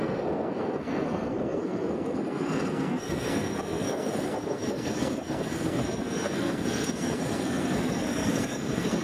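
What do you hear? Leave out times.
F-16 jet engine noise on a flight line.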